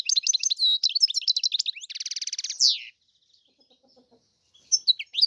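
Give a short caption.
European goldfinch singing.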